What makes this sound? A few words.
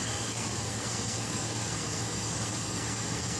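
background hum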